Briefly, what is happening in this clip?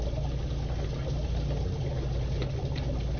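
A steady, loud low drone of a running motor, unchanging throughout.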